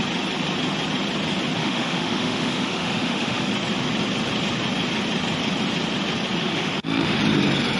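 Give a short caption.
Road traffic driving through standing floodwater: car and truck engines with tyres swishing and hissing through the water.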